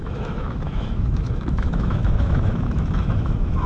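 Mountain bike riding fast down a leaf-strewn dirt trail: wind buffets the action-camera microphone in a steady low rumble, with tyre noise on dirt and leaves and a continual rattle of small knocks from the bike.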